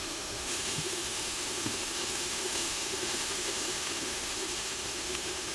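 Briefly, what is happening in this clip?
Food sizzling in a frying pan on a stovetop.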